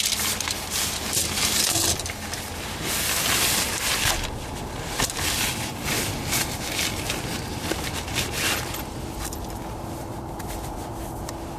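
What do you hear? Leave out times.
Irregular rustling and rubbing, with scattered light knocks and clicks, as of things being handled.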